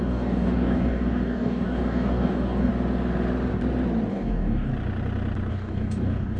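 Bobcat E35 mini excavator's diesel engine running steadily, with one beep of its reversing alarm at the start. About four seconds in, the engine note drops and settles lower, and a sharp click comes near the end.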